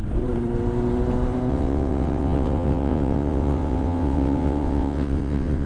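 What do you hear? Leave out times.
Kawasaki ZX-10R's inline-four engine pulling the bike up to speed.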